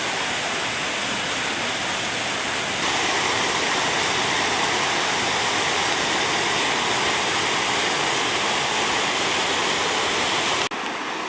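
River rapids: a steady rush of white water. It gets louder about three seconds in and drops abruptly just before the end.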